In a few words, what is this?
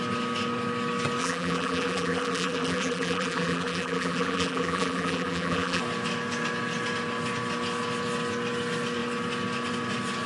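kitchen machinery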